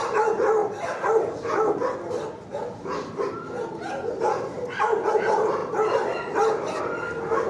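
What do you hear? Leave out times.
Shelter dogs barking and yipping in their kennels, a loud, continuous din of overlapping barks with no pause.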